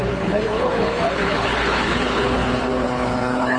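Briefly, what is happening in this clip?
A man's voice holding long, wordless notes that bend and slide in pitch.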